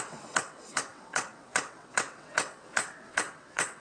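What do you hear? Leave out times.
Hand hammer striking a steel bar on an improvised steel-block anvil, forging a bodkin arrowhead.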